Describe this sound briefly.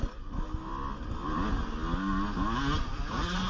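Yamaha dirt bike engine racing hard, its revs climbing and dropping again and again through the gear changes and throttle work over rough track.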